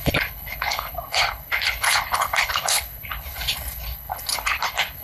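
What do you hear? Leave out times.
Paper and thin card being handled and unfolded: an irregular string of short crackles, rustles and clicks as the printed documentation and fold-out guide are shuffled and opened.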